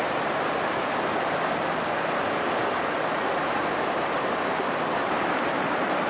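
Steady rushing of river water flowing past the stone piers of a bridge, an even, unbroken noise.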